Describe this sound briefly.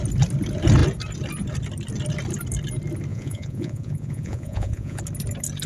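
Car engine running at low speed, heard inside the cabin while driving over a rough, rocky dirt road, with the interior rattling and jingling over the bumps.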